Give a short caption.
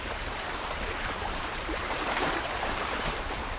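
Lake water washing against the shore in small waves.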